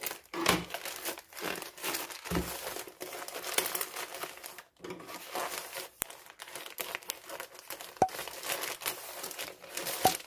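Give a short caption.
Plastic packaging crinkling and rustling in irregular bursts as a black poly mailer bag is cut open with scissors and its plastic-wrapped contents are pulled out, with a few dull knocks and sharp clicks.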